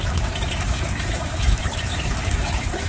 Sound effects > Natural elements and explosions
A recording of water in a drain. Very nice burbling sound.